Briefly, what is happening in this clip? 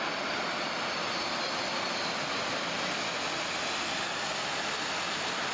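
Antonov An-225 Mriya's six turbofan engines running at power as the aircraft rolls along the runway: a loud, steady jet roar.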